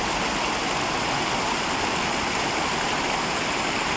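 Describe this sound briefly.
Rushing water of a small stream and waterfall pouring over rocks, a steady wash of noise.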